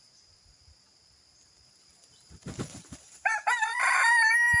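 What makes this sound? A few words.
rooster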